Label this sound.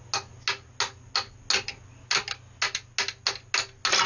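toy mallet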